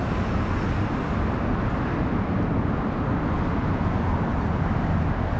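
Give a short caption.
Steady road-traffic rumble from vehicles on the elevated freeway and bridge ramps.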